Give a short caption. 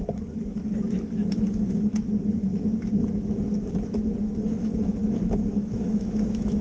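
Steady wind rush and road rumble on a camera mounted on a moving road bike, with a constant low hum, as the rider rolls along in a pack of racing cyclists.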